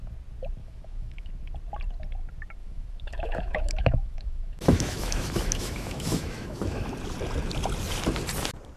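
Muffled underwater sound from a camera held below the river surface: a low rumble with faint scattered clicks. About five seconds in it changes suddenly to loud hissing splashing water with sharp clicks, as a hooked striped bass thrashes at the surface beside the boat, then drops away near the end.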